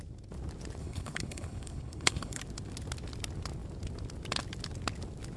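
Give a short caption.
A fire burning, with a steady low rush under frequent sharp crackles and pops.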